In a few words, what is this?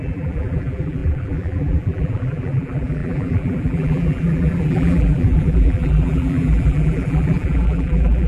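vehicle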